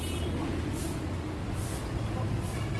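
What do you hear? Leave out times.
Busy street-market background: a steady low engine rumble from nearby vehicles, with faint voices in the crowd.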